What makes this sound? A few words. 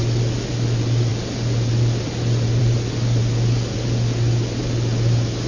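hum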